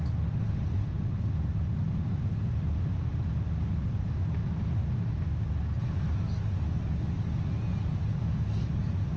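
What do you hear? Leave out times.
Boeing 747 cabin noise during the climb after takeoff: a steady low rumble of the engines and rushing air, heard from inside the cabin.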